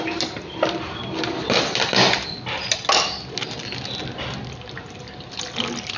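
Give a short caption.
Coconut milk poured from a plastic bag over crabs in a stainless steel pot, a wet trickle and splash.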